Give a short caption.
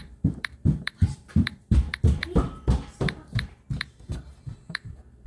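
Sharp clicks or taps.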